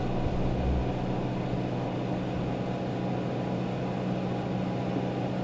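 Steady low electrical hum with room noise, with a couple of soft low thumps in the first second.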